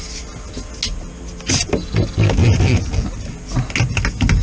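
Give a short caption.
Cordless drill driving a wire-out winder during a windshield cutout: rapid clicking and creaking as the cutting wire is pulled through the urethane.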